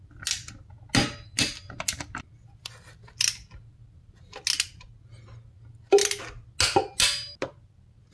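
Torque wrench on the thermostat housing bolts of a Mercedes M272 V6 as they are brought to 10 N·m: a scattered series of sharp clicks, some in quick pairs.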